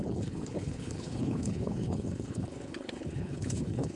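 Strong wind buffeting the microphone aboard a small wooden fishing boat at sea, a steady low rumble, with a few light knocks from handling the line against the hull.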